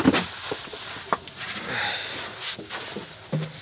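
A long thin wooden rolling pin (oklava) rolling out a sheet of yufka dough on a round wooden board: a rubbing swish broken by a few sharp wooden knocks.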